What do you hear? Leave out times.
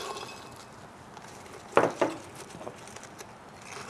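Glassware clinking.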